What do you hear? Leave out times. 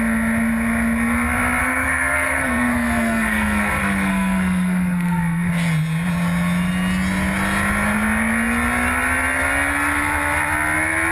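Yamaha R1's crossplane inline-four engine running under load, heard from onboard with wind rush.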